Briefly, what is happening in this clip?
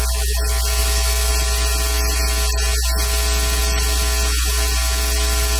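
Steady electrical mains hum: a strong low drone with a ladder of fainter steady overtones above it.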